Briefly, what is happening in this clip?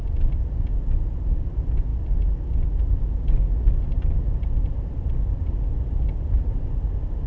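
Steady low rumble of a car driving slowly on a paved road, heard from inside the car: engine and tyre noise.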